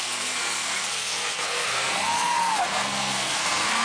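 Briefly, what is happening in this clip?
A lifted mud truck's engine revving hard under load as it drives through a mud pit.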